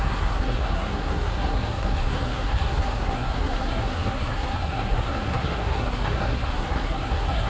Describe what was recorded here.
mechanisches laufband für fussgänger auf stadtbrücke, morgens, soundmap nrw, - social ambiences, topographic field recordings